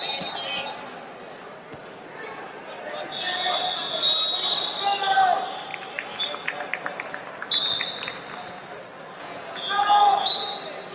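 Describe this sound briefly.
Wrestling hall din.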